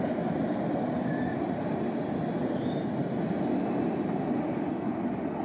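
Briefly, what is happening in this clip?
Florida East Coast freight cars rolling slowly past on the rails, with steady wheel rumble and clicks over the rail joints.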